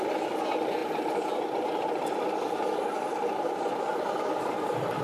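Steady hubbub of a busy exhibition hall: crowd chatter and general running noise blended into a constant murmur, with a brief low hum near the end.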